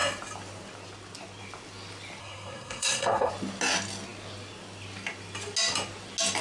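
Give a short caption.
Steel ladle scraping and knocking against a granite-coated frying pan while scooping steamed potatoes and cauliflower out of their water. There are a handful of sharp clattering strokes.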